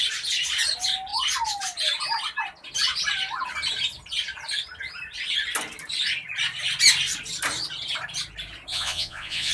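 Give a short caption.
Birds calling: a dense, continuous chatter of squawks, chirps and clicks.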